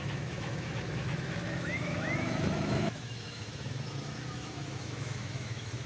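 A motor vehicle's engine running, a low hum that grows louder and rises in pitch, then drops away suddenly about two and a half seconds in, leaving a quieter steady hum.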